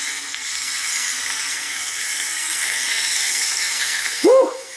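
Carrera Hybrid toy race car whirring steadily as it drives around the track, with one short squeak that rises and falls in pitch near the end.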